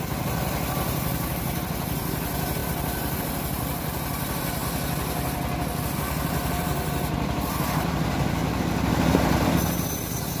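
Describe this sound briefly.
Homemade engine-driven bandsaw sawmill running steadily while teak logs are fed through the band blade and sawn.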